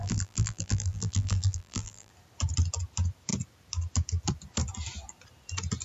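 Typing on a computer keyboard: quick runs of key clicks broken by short pauses.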